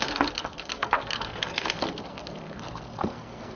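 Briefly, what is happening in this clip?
Close-up handling noise.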